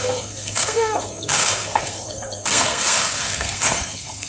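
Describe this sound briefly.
Chickens clucking.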